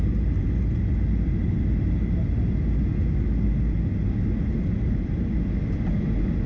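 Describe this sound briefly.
Boeing 737-800 cabin noise: the steady low rumble of the engines and airflow, with a faint steady high whine.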